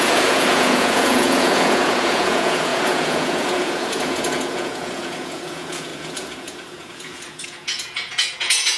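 DC electric motor spinning a chipper shredder's rotor at about 1,550 RPM, a steady whirring with a hum, airplane-like, that dies away gradually over several seconds. Near the end comes a quick series of sharp clicks and rattles.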